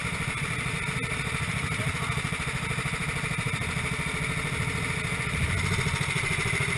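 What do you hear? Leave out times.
Small single-cylinder kart engines idling and running at low revs as the karts roll slowly in line and come to a stop, a steady, rapid low pulsing.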